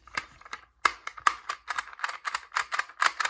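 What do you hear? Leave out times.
Sengso magnetic clock puzzle clicking as its dials are turned by hand.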